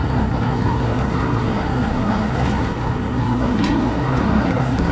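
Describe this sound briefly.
ATV engine running steadily while riding along a dirt track.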